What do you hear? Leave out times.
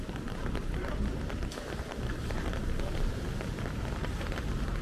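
Steady spring rain falling on a wet street, with many small drops ticking close by, and footsteps on the wet pavement.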